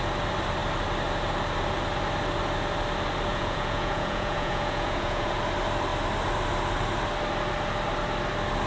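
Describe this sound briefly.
Steady drone of a single-engine light aircraft's engine and propeller in cruise descent, heard from inside the cockpit.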